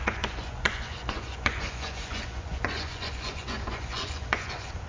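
Chalk writing on a chalkboard: sharp taps of the chalk against the board, with faint scratchy strokes between them.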